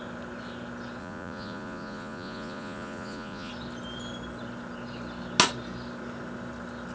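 1984 Kenmore microwave oven running with a steady hum. A single sharp crack comes a little before five and a half seconds in, and birds chirp faintly.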